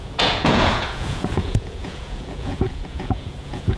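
An interior door being shut: a short rush of noise with a knock under a second in, followed by a few scattered light taps.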